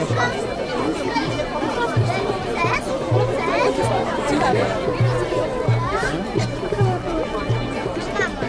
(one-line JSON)
{"title": "Kraków, Zakrzówek", "date": "2011-06-05 17:30:00", "description": "Modraszkowy Zlot na Zakrzówku / environmental protest against developing one of the most beautiful green areas in Kraków into a gated community for 6000 inhabitants.", "latitude": "50.04", "longitude": "19.90", "altitude": "227", "timezone": "Europe/Warsaw"}